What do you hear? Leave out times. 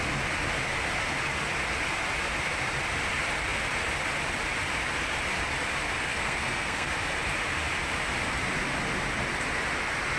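Heavy rain pouring down steadily, a constant even hiss.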